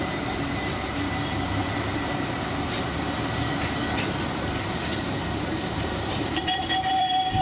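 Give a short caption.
Gold Coast G:link light-rail trams running past, a steady high electric whine over wheel-on-rail noise.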